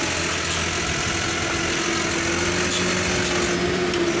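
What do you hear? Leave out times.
John Deere 6210R tractor's six-cylinder diesel engine running while it pulls a loaded silage wagon.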